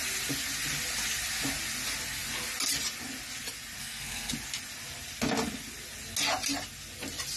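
Raw chicken pieces sizzling in hot oil in a metal pan while a metal spatula stirs them, scraping and clinking against the pan a few times.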